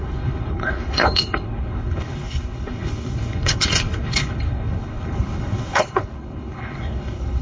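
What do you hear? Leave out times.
Small metal engine parts clinking and knocking as they are handled on an open diesel cylinder head.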